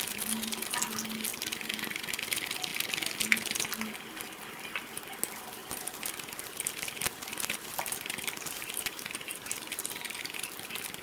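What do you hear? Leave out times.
Close-miked eating sounds: crackling and crinkling as cooked snake skin and meat are peeled apart by hand, with chewing and wet mouth sounds.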